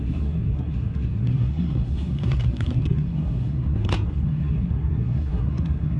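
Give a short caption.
A steady low hum.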